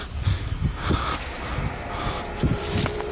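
Leafy plants and grass stalks rustling and brushing as someone pushes through them on foot, with soft low bumps of steps and camera handling.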